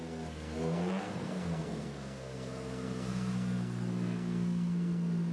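Nissan 240SX's SR20 four-cylinder engine running with the hood up: revved up and down a couple of times, then held steady at a raised engine speed.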